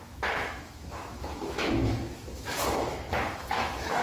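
Interior doors being worked: several short, faint knocks and clicks as one door is pushed shut and another is opened.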